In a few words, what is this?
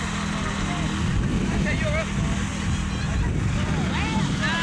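voices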